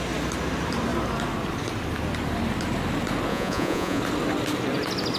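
Footsteps of a group of runners passing on a tarmac road: a run of quick shoe strikes, a few a second. A bird chirps briefly near the end.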